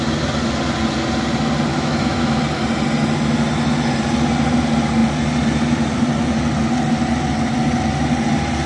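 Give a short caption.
Yanmar rice combine harvester's diesel engine running steadily under load while it cuts and threshes rice.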